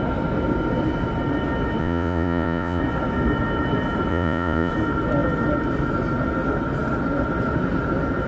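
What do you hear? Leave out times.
A model Class 66 diesel locomotive running slowly along a model railway layout, its sound unit giving a steady engine note with a whine, over the chatter of a crowded exhibition hall.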